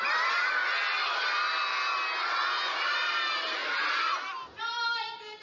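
A group of young kindergarten children shouting a chant together in unison. Near the end a single voice calls out one drawn-out line on its own.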